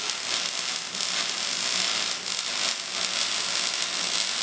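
A steady static-like hiss, strongest in the high pitches.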